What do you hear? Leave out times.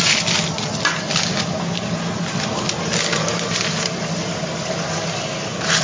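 Paper bags crinkling and rustling in irregular bursts as fried croquettes are handled and bagged, over a steady low hum.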